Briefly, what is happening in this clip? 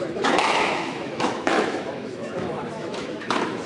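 Squash ball being hit to and fro during the pre-match warm-up.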